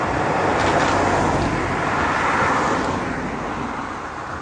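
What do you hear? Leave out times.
A car passing on a wet road.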